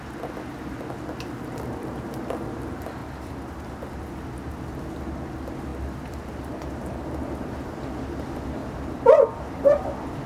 Milano, Italy - into the plastic slide
recorder put into a plastic tube, used as a slide in the amusement park for children. raining outside, recording sounds of rain and of myself when dabbing on the tube with fingers.